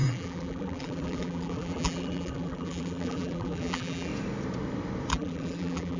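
A handful of small sharp clicks and taps as fingers press and handle the plastic blade and frame of a brushless DC cooling fan, over a steady low background noise.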